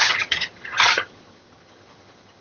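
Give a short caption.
Colored pencil scratching over smooth Bristol paper in short, quick shading strokes.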